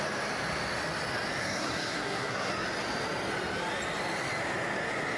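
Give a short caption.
Whine of radio-controlled model trucks' electric drive motors and gearboxes, wavering slowly up and down in pitch over a steady dense noise.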